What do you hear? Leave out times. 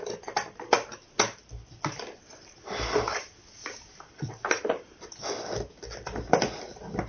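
Bernese mountain dog nosing and mouthing at a plastic treat-puzzle board: irregular small clicks and knocks of the plastic pieces, with sniffing and chewing on the treats.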